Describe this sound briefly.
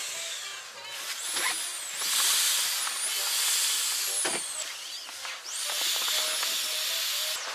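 Air hissing out of the open valve of a self-inflating sleeping mat as it is rolled up and pressed down to squeeze it flat, in four long surges with a thin whistle at times.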